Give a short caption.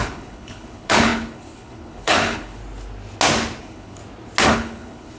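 Soft bread dough being slapped down hard onto a countertop and folded by hand during kneading.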